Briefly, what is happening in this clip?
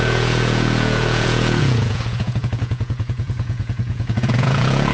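A vehicle engine running steadily.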